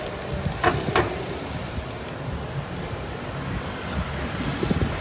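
Street traffic: a steady low rumble of passing vehicles, with two short sharp sounds about a second in.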